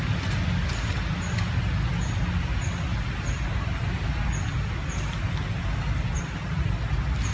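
Outdoor ambience: a steady low rumble like wind on the microphone, with a short, high chirp repeating about every half second and a few faint clicks.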